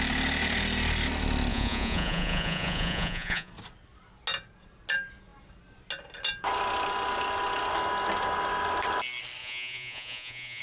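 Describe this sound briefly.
Workshop power tools on wood: a stationary disc sander grinding the rim of a small round wooden wheel, with a few sharp clicks in between.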